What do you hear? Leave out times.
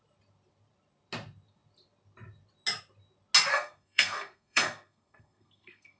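Metal spoon knocking and scraping against a large metal frying pan as chicken curry is stirred: about ten short, sharp strokes at an uneven pace.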